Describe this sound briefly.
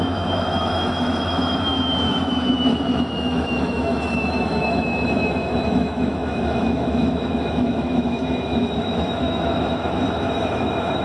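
WDP4 diesel locomotive running light, its EMD two-stroke V16 engine growing steadily louder as it approaches.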